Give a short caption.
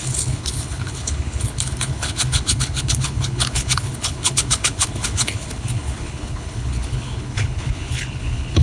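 A small paper salt packet torn open.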